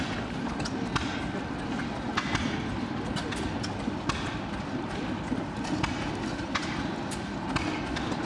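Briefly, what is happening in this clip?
Coal forge with its air blast running, a steady rush as the fire heats a draft horseshoe in the coals. Scattered sharp knocks sound throughout.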